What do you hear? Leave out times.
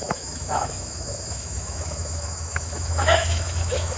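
Evening insects, crickets among them, chirring steadily at a high pitch, with scattered rustles and snaps of brush and dry grass as a person moves through the undergrowth.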